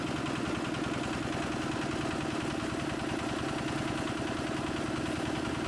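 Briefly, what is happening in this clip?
Small engine driving a belt-driven air compressor, running steadily at an even speed.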